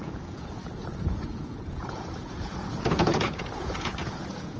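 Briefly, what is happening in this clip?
Wind buffeting the microphone with sea noise around a small open boat, a steady low haze.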